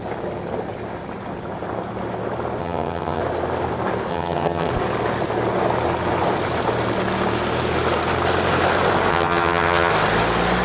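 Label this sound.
off-road vehicle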